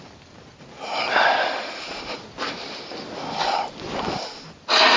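A man's heavy breathing and low vocal noises under his breath, with no hammer blows.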